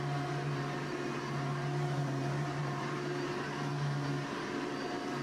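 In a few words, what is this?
vacuum cleaner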